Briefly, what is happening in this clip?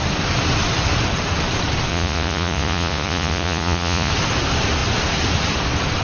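A steady, even hiss of noise spread across all pitches, with no changes, beats or events: a noise bed of the kind laid under subliminal recordings.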